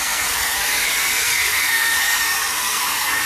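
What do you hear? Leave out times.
Handheld hair dryer running steadily, a rush of air with a steady high whine, blowing hot air onto a plastic fender flare.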